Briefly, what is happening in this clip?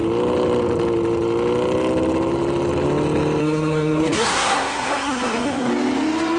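Drag-racing motorcycle engines running loud at high revs, their pitch wavering.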